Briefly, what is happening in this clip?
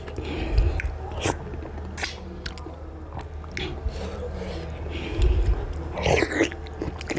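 Close-up eating sounds of fufu and achi soup eaten by hand: wet chewing, lip smacks and short sharp mouth clicks.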